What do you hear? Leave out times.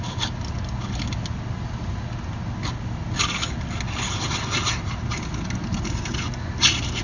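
Handling noise.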